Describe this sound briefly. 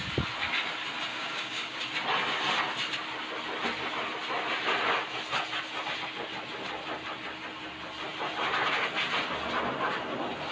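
Blow dryer running steadily.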